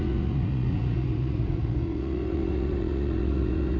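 Honda XR80R's small air-cooled single-cylinder four-stroke engine running steadily under way as the dirt bike is ridden over a gravel road.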